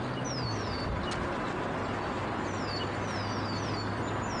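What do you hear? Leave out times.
Birds chirping over and over in quick high down-slurred notes, often two or three at a time.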